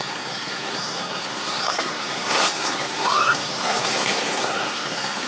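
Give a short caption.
A steady engine drone with a fast even pulse.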